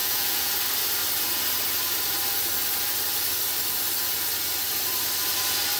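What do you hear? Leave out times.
Home-built bandsaw sawmill running steadily, its blade sawing lengthwise through a large log.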